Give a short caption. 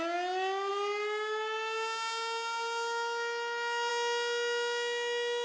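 ASC T-121 electromechanical tornado siren sounding a short alert.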